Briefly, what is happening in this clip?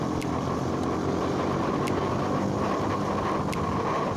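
Sport motorcycle engine running at a steady cruise, heard from a camera mounted on the bike, with road and wind noise.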